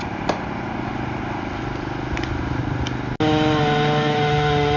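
A small engine, in the manner of a motorbike, running steadily under faint clicks. About three and a half seconds in, the sound breaks off abruptly and comes back louder as a steady engine hum that sags slightly in pitch near the end.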